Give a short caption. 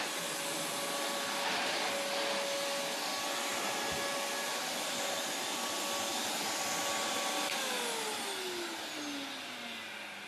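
Numatic Henry HVR200 vacuum cleaner running steadily.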